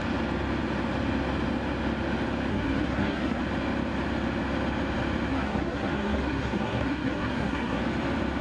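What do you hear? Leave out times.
Plasser & Theurer APT 1500 RA rail-welding machine's diesel power unit running steadily: a constant mechanical hum with several steady whining tones.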